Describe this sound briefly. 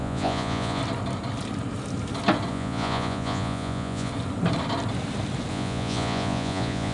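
Soup simmering in a pot on a gas burner, a steady bubbling hiss with occasional small knocks.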